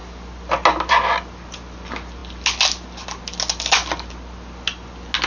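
King crab leg shells cracking and crunching as they are snapped apart by hand: a run of short, sharp cracks that starts about half a second in.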